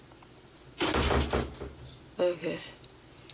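A person's wordless vocal sounds: a loud breathy burst with a low thump about half a second in, then a short hummed sound a moment later.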